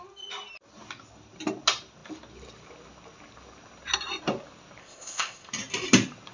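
Metal kitchenware clattering: a series of sharp, irregularly spaced clinks and knocks of a stainless steel bowl and a cooking pot, with quiet gaps between them.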